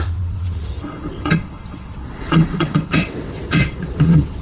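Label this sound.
valve spring compressor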